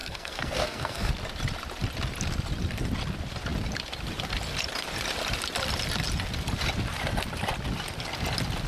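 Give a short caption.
Wind buffeting the microphone with a gusty low rumble, over a steady crackling and clinking from the front of an advancing blocky lava flow as its cooling crust breaks and loose blocks shift.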